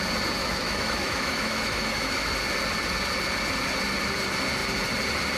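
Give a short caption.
2008 Ford Escape engine idling steadily with its accessory belt and pulleys turning, a steady high whine over it, while the AC compressor clutch stays disengaged.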